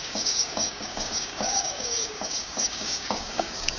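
Marker pen writing on a whiteboard: a run of short, faint stroke and tap sounds with a few brief squeaks as the letters and numbers are drawn.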